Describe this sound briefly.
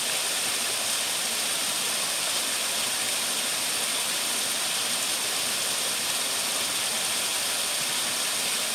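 Mountain stream tumbling over boulders in small cascades: a steady rushing of water, with a thin high-pitched band held above it.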